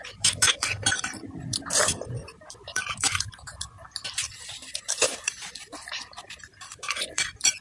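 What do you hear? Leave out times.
Metal spoon clinking and scraping against a ceramic bowl of chicken rice porridge, in many short irregular clinks, with a child chewing between spoonfuls.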